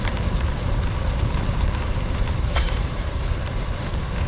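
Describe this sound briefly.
Wind buffeting the microphone of a camera mounted on a bicycle with no suspension, over steady road-vibration noise while riding.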